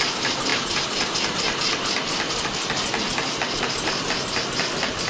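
Paper cup sleeve folding and gluing machine running, a steady mechanical hum with a fast, even, rhythmic clatter as it cycles.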